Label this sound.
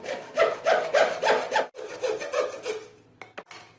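hand saw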